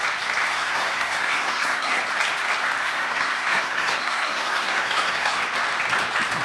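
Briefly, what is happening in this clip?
Audience applauding in a large hall.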